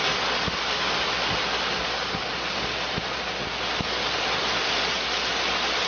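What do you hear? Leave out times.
Heavy rain beating on a car's windshield and body in strong wind, heard from inside the car.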